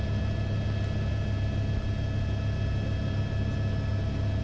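Helicopter in flight, heard from inside the cabin: the loud, steady drone of rotor and engine, with several steady whining tones above it.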